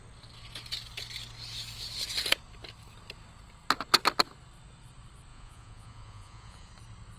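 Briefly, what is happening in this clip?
Hand tools being worked on a vinyl post wrap while it is marked for a cut.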